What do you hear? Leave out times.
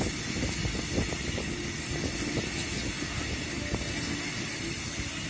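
Freight train of Ermewa covered hopper wagons rolling past: a steady rumble of wheels on rail.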